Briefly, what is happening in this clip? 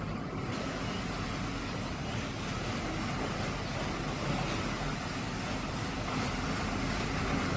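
Diesel engine of a small Schöma narrow-gauge shunting locomotive running steadily, a low drone.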